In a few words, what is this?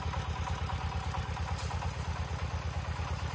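diesel engine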